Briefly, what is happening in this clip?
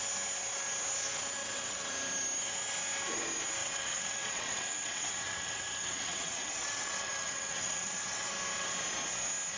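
Corded rotary polisher with a foam pad buffing car paint to remove overspray, its motor running with a steady high whine.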